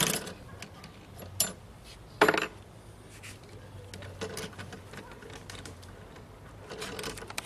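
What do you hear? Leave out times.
Metal door locks and bolts clicking and rattling as a cockatoo works them with its beak: a string of sharp metallic clicks and knocks.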